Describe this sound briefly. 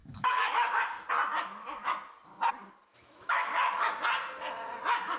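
A corgi makes a few separate sounds.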